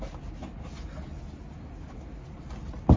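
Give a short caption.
A cloth rubbing over the soft, thin leather of a shoe as liquid cleaner is worked in and wiped off to lift old cream and wax.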